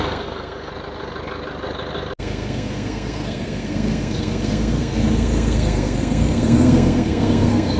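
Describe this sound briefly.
4x4 expedition motorhome truck approaching slowly.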